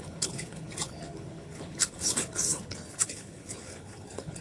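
Close-up chewing of soft boiled pork fat, with scattered sharp wet clicks and smacks. Fingers scrape small bits across a steel plate.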